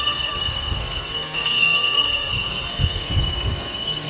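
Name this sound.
bell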